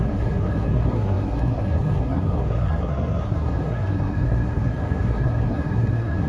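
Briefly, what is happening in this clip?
Turbine helicopter running on the ground, heard from inside the cabin: a steady low rumble under a high turbine whine held on a couple of even pitches.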